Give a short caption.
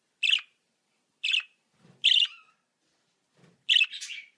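Budgerigar calling.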